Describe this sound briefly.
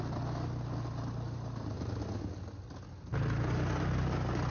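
1997 Polaris Sportsman 500 ATV engine running under load while plowing snow, its pitch rising and falling, with the plow blade scraping through the snow.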